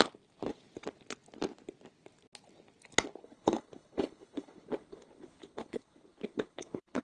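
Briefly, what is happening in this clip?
Close-up crunching and chewing of chunks of edible clay coated in clay paste: many sharp, irregular crunches as the clay is bitten and ground between the teeth.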